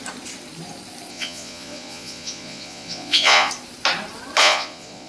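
Spatula stirring hot milk in a pan: three quick swishing strokes about half a second apart near the end, with faint ticks before them.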